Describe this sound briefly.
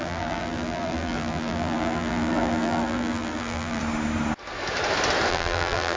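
Aster Union Pacific FEF 4-8-4 live-steam model locomotive running on an elevated garden railway.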